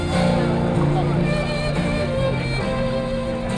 Liberty Square, Taipei - No Nuke
Opposed to nuclear power plant construction, Binaural recordings, Sony PCM D50 + Soundman OKM II
中正區 (Zhongzheng), 台北市 (Taipei City), 中華民國, 3 May